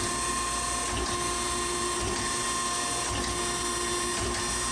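Okamoto ACC-1632DX hydraulic surface grinder running its automatic grinding cycle: a steady hum and whine from the spindle and hydraulics, with a low knock and faint click about once a second as the table traverses back and forth.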